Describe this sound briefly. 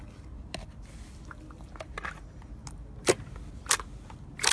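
Clear slime being squeezed, poked and pressed by hand, giving sharp wet clicks and pops.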